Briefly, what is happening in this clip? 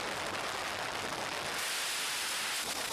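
Steady rushing wind over the microphone of a camera mounted on a motorcycle riding at speed.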